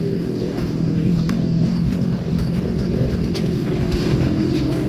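Two-stroke chainsaw running steadily at the base of a tree trunk, its pitch rising a little near the end.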